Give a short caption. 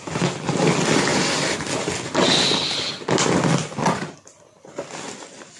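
Brown paper mailer bag rustling and crinkling as a cardboard shoebox is pulled out of it.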